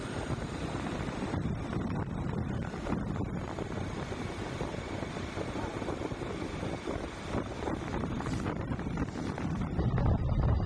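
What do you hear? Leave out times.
Motorbike engine running and wind rushing over the microphone while riding.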